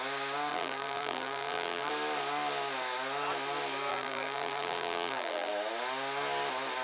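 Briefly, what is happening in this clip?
Motorized chainsaw cutting tree branches, its engine revving up and down under load.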